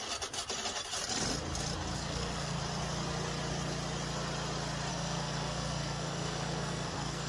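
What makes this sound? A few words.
lawn mower engine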